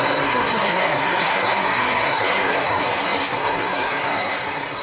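Boeing 747-400 freighter's four jet engines at takeoff/climb power: a steady roar with a thin high whine on top, slowly growing quieter as the aircraft climbs away.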